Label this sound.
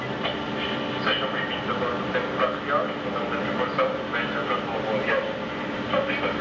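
machinery hum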